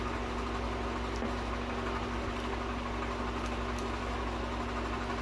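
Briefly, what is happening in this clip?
Steady background hum.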